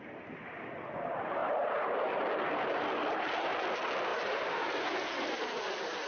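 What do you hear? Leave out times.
Jet roar of an F-22 Raptor's twin Pratt & Whitney F119 afterburning turbofans during a tight turn.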